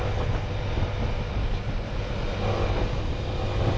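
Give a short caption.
Yamaha underbone motorcycle's single-cylinder four-stroke engine pulling hard at speed, with heavy wind rushing over the microphone.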